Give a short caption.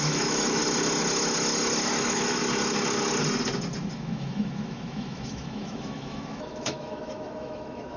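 Tram running along its track.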